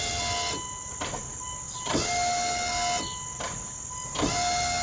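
Dodge Ram 2500's electric in-tank fuel pump running with the key on, a whirring whine in three runs of about a second each. It is priming and working, which rules it out as the cause of the no-start.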